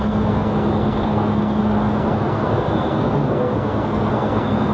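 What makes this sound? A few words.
propeller aircraft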